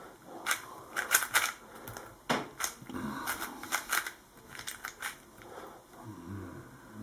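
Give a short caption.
YongJun MGC magnetic 4x4 speed cube being turned by hand: irregular quick plastic clicks and clacks as its layers are turned and snap into place, some single, some in fast clusters, while its centres are being solved.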